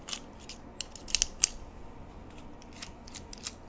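Small precision screwdriver turning a screw in the metal body of an Ingersoll CS lever lock: a run of small, sharp metallic clicks at an uneven pace.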